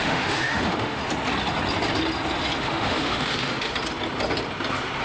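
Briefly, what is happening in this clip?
Peterbilt McNeilus ZR automated side-loading garbage truck at work: the engine runs steadily under the truck's working noise, with a few sharp knocks and a slow high whine that rises and falls.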